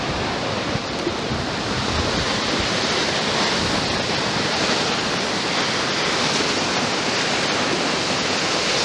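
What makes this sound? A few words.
dam discharge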